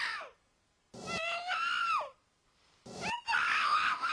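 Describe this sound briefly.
A woman screaming: a series of about six high-pitched screams with short gaps of silence between them, two of them long and held, the last one trailing downward in pitch as it fades.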